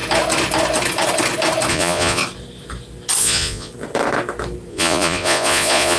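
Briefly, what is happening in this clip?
TechSew 2750 Pro cylinder-arm walking-foot industrial sewing machine topstitching through layers of waterproof canvas.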